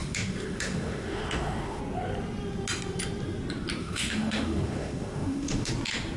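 Light, irregular metallic clicks and taps of a small hand tool against the metal body of an Aqualung Titan scuba regulator first stage as a plug is screwed into it by hand.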